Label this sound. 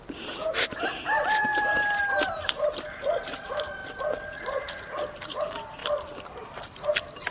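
slurping, rooster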